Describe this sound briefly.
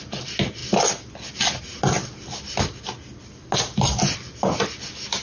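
A metal spoon scraping and clinking against a stainless steel bowl as it stirs thick red chili-paste seasoning, in irregular strokes.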